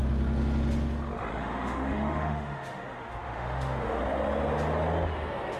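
1979 Kenworth W900A semi truck's diesel engine running under way with road noise, loud. The sound eases for about a second around two and a half seconds in, then comes back up.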